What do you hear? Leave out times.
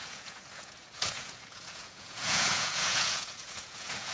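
Leafy shrubs and dry leaf litter rustling and crackling as a person pushes through undergrowth and pulls and breaks leafy branches, with footsteps in the leaves.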